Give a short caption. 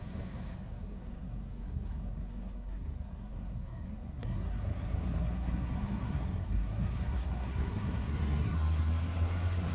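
The diesel engine of a Scania N94UD OmniDekka double-decker bus, heard from inside the saloon.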